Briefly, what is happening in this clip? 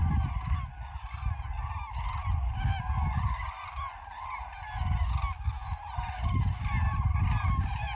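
A very large flock of big birds calling continuously in flight, many overlapping calls at once.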